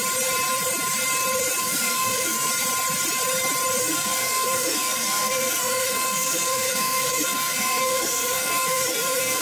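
CNC mill spindle driving a WIDIA WCE4 10 mm four-flute solid carbide end mill in high-speed trochoidal (iMachining) milling of stainless steel. A steady machine whine and hiss, with a pulsing that comes and goes about twice a second as the cutter sweeps through the cut.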